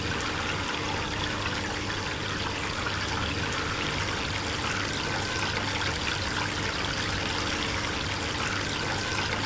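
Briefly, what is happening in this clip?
Water trickling steadily from the spouts of a three-tier polyresin stacked-stone garden fountain, falling in thin streams into the bowls below.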